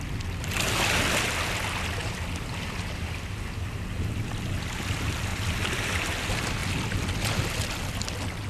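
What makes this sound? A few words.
waves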